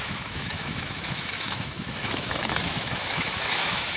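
Wind buffeting the iPod Touch's microphone during a fast ski descent, a fluttering rumble, with the hiss of skis sliding over hard-packed snow; the hiss grows louder near the end as the skis turn into softer snow.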